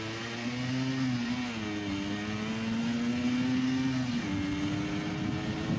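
Motorcycle engine running while riding, over a steady rushing noise. Its pitch dips about two seconds in, climbs slowly, then steps up about four and a half seconds in.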